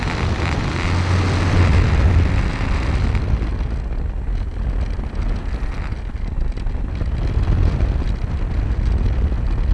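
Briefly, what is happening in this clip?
Wind rush and buffeting on the onboard camera of a Multiplex FunCub radio-controlled plane, mixed with the hum of its electric motor and propeller.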